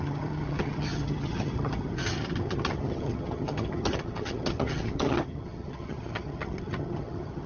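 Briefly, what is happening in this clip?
Six-cylinder Mercedes marine diesel running steadily, a low hum heard from inside the barge's cabin. A few sharp knocks and clicks stand out over it.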